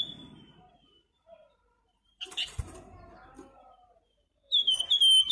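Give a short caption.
Javan fulvetta (wergan jawa, the 'flamboyan') singing two loud fluting phrases, each a run of about five quick slurred whistles on nearly the same pitch. A faint knock falls between the phrases.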